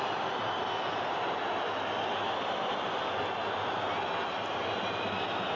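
Steady, even crowd noise from a football stadium audience.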